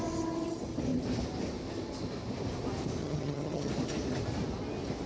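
Mumbai suburban electric local train running at speed, heard from inside the open-doored coach: a steady rumble of wheels on rail with irregular clacks over the rail joints. A short whine sounds in the first second.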